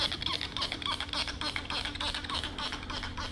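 Trigger spray bottle of diluted Simple Green pumped rapidly against windshield glass, with short hissing sprays and the trigger squeaking about twice a second.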